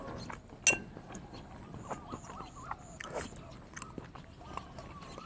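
A metal spoon clinks sharply against a ceramic bowl about half a second in, among quieter chewing and small spoon scrapes and clicks. Faint short warbling calls sound in the background several times.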